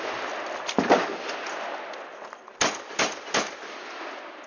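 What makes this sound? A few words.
shotgun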